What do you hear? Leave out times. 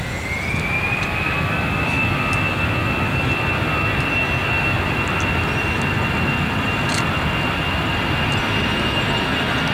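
Airbus A320's twin CFM56 jet engines spooling up to takeoff power.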